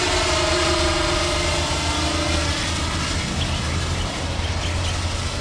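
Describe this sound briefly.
Four micro electric motors and propellers of a model Northrop XB-35 flying wing whining in flight.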